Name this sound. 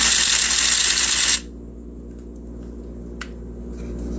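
toy motor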